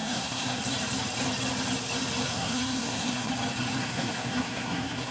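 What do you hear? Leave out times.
Chevrolet Vortec 350 small-block V8 idling steadily.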